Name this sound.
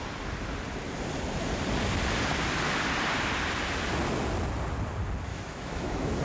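waves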